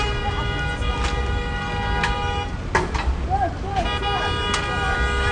Qalandiya Checkpoint, watchtower - Palestinian kids throwing stones against watchtower
At the end of a demonstration at Qalandiya checkpoint, some Palestinian kids started throwing stones and rocks against a watchtower of the Israeli army